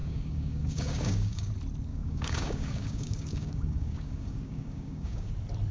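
A hooked bass thrashing and splashing at the surface beside the boat as it is landed, in two bursts of splashing about a second apart, over a steady low rumble.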